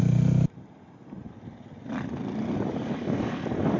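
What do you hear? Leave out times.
KTM 450 supermoto's single-cylinder four-stroke engine revving up and down hard during wheelies, its pitch rising and falling with the throttle.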